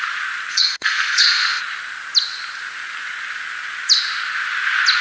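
Echolocation calls of a whiskered bat (대륙쇠큰수염박쥐, a Myotis species): five short, steep downward chirps at irregular intervals over a steady hiss. A single sharp click comes a little after half a second in.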